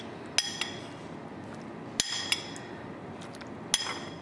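A measuring spoon clinking against a ceramic bowl and a saucepan while spoonfuls of water are scooped and added: four sharp clinks, each with a short ring, spaced about one to one and a half seconds apart.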